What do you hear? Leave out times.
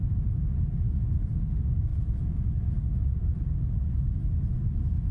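Airliner cabin noise while the jet rolls on the runway: a loud, steady low rumble of engines and wheels, with a faint steady hum above it.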